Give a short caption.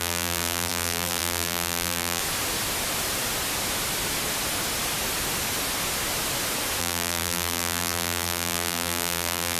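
Steady static hiss from an HDSDR software-defined radio demodulating wideband FM. Only noise comes through, with no station audio, although the station's carrier shows on the waterfall. The hiss is even throughout and strongest in the treble.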